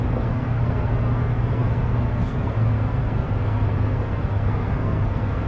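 Steady in-flight noise inside a Bombardier Challenger 350 business jet: the rush of air and the hum of its twin Honeywell HTF7350 turbofan engines, with a constant low drone underneath.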